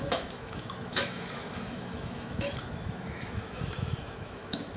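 A metal spoon clinking against a steel bowl and plates as dal is served, about five sharp clinks, the loudest about a second in.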